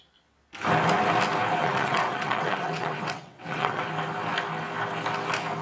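Tabletop wet grinder running, its stone rollers grinding soaked fenugreek and urad dal into batter. It is a steady hum with light regular ticking, starting suddenly about half a second in, with a brief dip in the middle.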